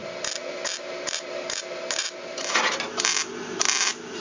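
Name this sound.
sheet metal work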